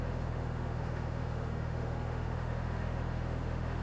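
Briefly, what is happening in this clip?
Kioti CK30 compact tractor's diesel engine idling steadily.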